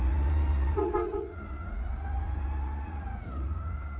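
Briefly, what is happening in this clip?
Natural-gas front-loader garbage truck pulling away: a steady low engine rumble with whining tones that rise and fall as it drives off.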